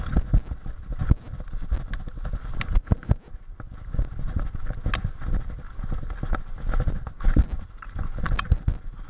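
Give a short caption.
Mountain bike descending a forest dirt trail at speed: wind buffeting the microphone and tyres rumbling over the ground, with frequent knocks and rattles from the bike as it hits roots and bumps.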